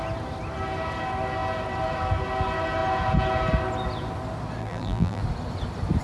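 Locomotive horn of an approaching diesel freight train, most likely lead unit NS 9908, a GE Dash 9-44CW, sounding one long steady chord that fades out a little past halfway. A few low thumps and faint bird chirps come in its second half.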